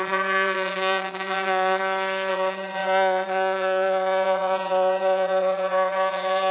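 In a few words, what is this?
horn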